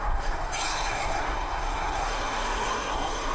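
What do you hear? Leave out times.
Wind rumbling on the microphone outdoors.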